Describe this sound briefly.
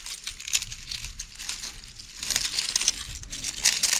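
Dry leaf litter and brush crackling and rustling in irregular bursts.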